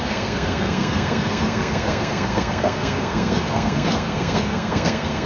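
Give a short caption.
Passenger train of LHB coaches rolling past, a steady loud wheel-on-rail rumble with clickety-clack over the rail joints.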